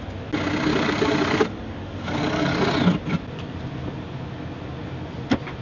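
Wood lathe turning a walnut knob: the wood is worked against the spinning blank in two scraping passes of about a second each. A single sharp click comes near the end.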